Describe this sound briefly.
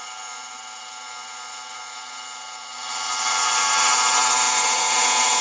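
Longevity Tigweld 200EX AC TIG arc welding aluminum with the AC frequency set to 120 Hz.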